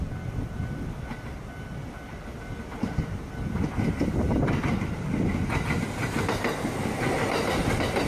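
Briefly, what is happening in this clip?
An electric passenger train passing close by.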